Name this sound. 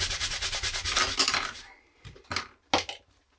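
leather rubbing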